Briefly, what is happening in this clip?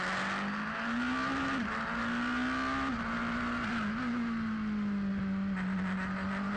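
Formula Two single-seater's turbocharged four-cylinder engine at race speed, heard from the cockpit. The engine note climbs and falls through the corners.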